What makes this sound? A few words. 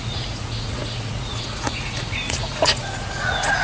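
animal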